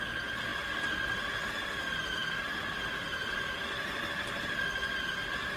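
Electric food processor motor running with a steady high whine, grinding beef and pork into mince.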